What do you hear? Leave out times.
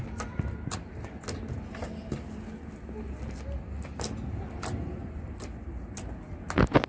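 Purple glue-free fluffy slime being kneaded and poked by hand, giving off irregular sharp clicks and pops as trapped air squeezes out.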